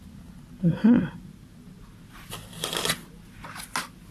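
Oracle cards being handled and laid down on a cloth-covered table: soft card rustles and a sharp tap about three and a half seconds in. A brief voice-like sound about half a second in is the loudest thing, and a low hum comes in near the end.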